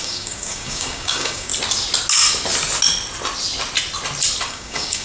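Metal spoons clinking and scraping against ceramic plates and bowls during a meal, a scatter of small clicks with one sharper ringing clink about two seconds in.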